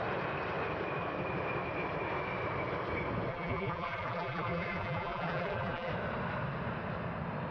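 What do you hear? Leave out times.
Airbus A330-200 airliner's jet engines running on final approach, growing louder as it nears, with a high fan whine that falls in pitch as the aircraft passes.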